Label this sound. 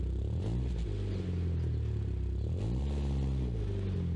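car engine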